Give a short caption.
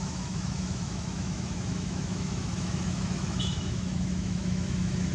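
Steady outdoor road-traffic rumble and hiss.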